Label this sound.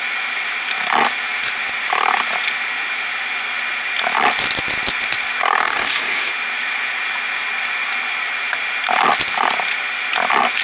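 fan blades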